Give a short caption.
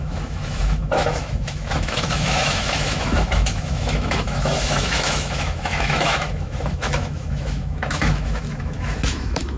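A large black B2-size poster portfolio being pulled out from beside a desk chair and handled: continuous scraping and rustling, broken by several sharp knocks.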